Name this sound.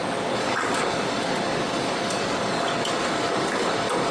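bandsaw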